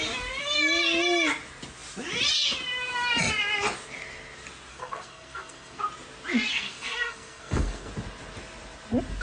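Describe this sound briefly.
Domestic cat meowing.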